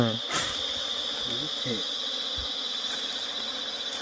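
Steady high-pitched drone of insects. A brief voice sounds at the very start.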